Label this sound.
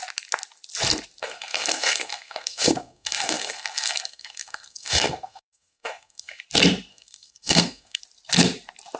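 slime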